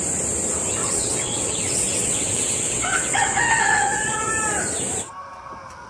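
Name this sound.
rooster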